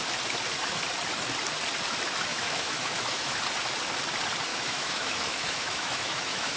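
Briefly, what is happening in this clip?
Waterfall: a steady, unbroken rush of falling water, mostly a high hiss with little low rumble.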